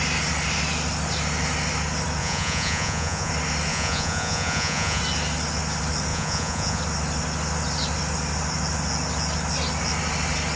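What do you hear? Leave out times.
Steady chirping of insects over a low hum.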